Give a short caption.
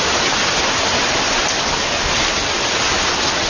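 Heavy rain falling steadily, an even hiss with a few sharper drop ticks scattered through it.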